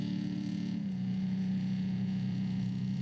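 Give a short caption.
Drag boat's open-headered inboard engine running under load.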